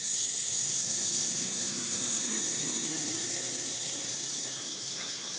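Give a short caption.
Outdoor ambience with a steady high hiss.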